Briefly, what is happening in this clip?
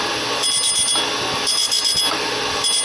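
Surface grinder grinding the tops of stacked steel clamps flat and parallel. The wheel's high ringing hiss comes and goes in a quick, uneven rhythm as the table carries the work back and forth under it, over the steady running of the machine.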